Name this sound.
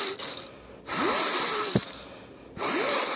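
blowing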